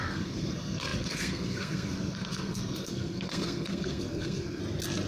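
A handful of light, separate clicks and taps from a plastic mobile phone charger being handled in the fingers, over a faint steady hum.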